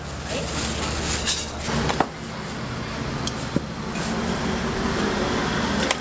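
Steady background din of a busy night-market food stall, with a low hum under it, broken by a few sharp clinks of steel kitchenware such as colanders, bowls and tongs.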